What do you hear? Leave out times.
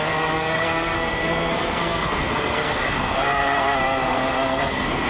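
Rotax Max 125cc single-cylinder two-stroke kart engine (Minimax class) at racing speed. It revs up steadily along each straight and drops sharply when the driver lifts for the corners, several times over.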